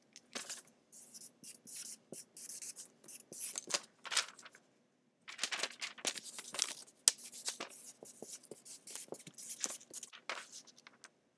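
A sheet of paper handled close to the microphone: a run of short, irregular scratching and rustling strokes, with a pause about four and a half seconds in.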